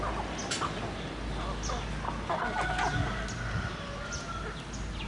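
A flock of chickens clucking as they feed, with short calls and sharp clicks scattered throughout and a few longer call notes about halfway through.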